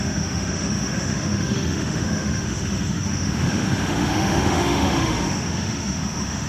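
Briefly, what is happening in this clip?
Off-road 4x4 engine revving hard in two long surges.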